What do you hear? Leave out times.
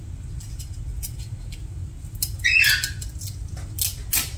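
Small kitchen knife peeling and trimming a garlic clove in the hand: scattered faint clicks and snips as the blade cuts through the papery skin.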